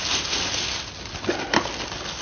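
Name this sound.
plastic bag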